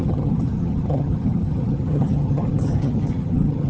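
Mumbai Monorail car running along its concrete beam, heard inside the cabin: a steady low rumble with a constant humming tone. A short high hiss comes about three seconds in.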